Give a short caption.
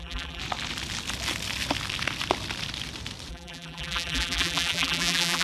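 Water jets of a floor fountain splashing onto wet stone paving, a steady spatter with scattered sharp drop sounds.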